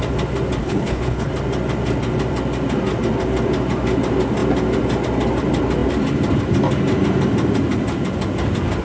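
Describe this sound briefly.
Rebuilt Y1 railcar with Volvo bus engines and Allison transmission, heard from the driver's cab.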